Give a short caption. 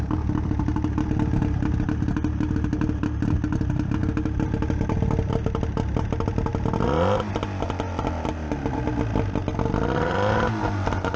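A Mariner 40 hp two-stroke outboard motor runs after sitting since 2001, with freshly rebuilt carburetors.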